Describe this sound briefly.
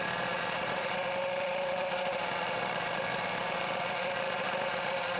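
Nitro glow engine of a Losi 8ight 2.0 RC buggy running steadily just after starting.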